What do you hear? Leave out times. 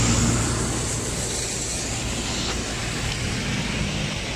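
Steady rumble of motor traffic, with a hiss of rain falling.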